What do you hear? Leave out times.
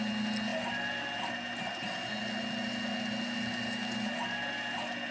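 CNC 7x12 mini lathe cutting a 10-24 thread: the spindle runs steadily under a constant high whine, while the stepper-driven carriage makes repeated threading passes.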